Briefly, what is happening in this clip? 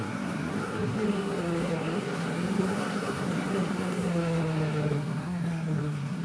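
Small dirt bike engines running at low trail speed.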